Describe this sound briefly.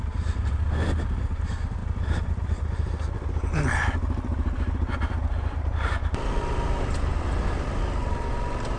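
Yamaha Super Ténéré parallel-twin motorcycle engine running under way, over a steady deep rumble.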